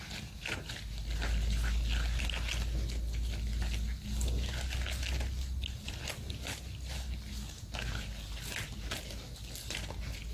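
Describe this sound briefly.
Tint brush and gloved fingers working straightening cream through wet hair: a long run of short, irregular, wet scratchy strokes, close up.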